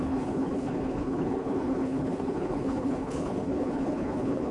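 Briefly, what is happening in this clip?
Inside a Moscow metro 81-760/761 "Oka" car running through a tunnel: loud, steady running noise of the train with a steady low hum.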